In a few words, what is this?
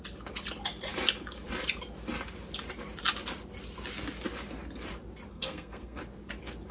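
chewing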